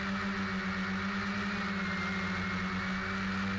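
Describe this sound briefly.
Quadcopter's electric motors and propellers buzzing steadily, heard from on board, with the pitch wavering and stepping up and down as the throttle changes in flight.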